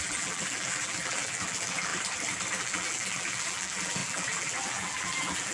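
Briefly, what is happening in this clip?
Water pouring from an open pipe into a fish pond, a steady splashing gush.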